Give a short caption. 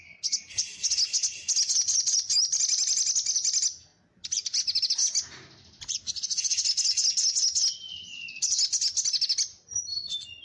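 Caged male sunbird singing loudly in repeated bursts of rapid, high trills, with short falling whistled notes between them and brief pauses.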